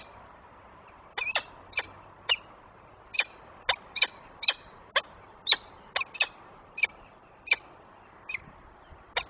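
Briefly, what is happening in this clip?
Peregrine falcon calling.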